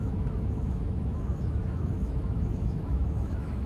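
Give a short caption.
Steady low rumble of distant city traffic.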